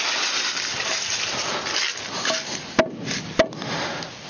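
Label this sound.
wood knock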